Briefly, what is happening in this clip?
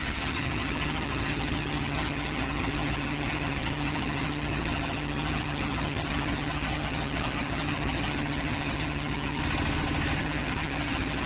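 Stationary single-cylinder diesel engine running steadily under load, belt-driving a circular saw as a waru log is fed lengthwise through the blade.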